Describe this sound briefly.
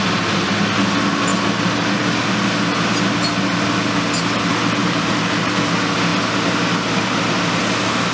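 Small crawler bulldozer's diesel engine running steadily under load as it pushes drainage gravel, with scattered light ticks of track and stone clatter.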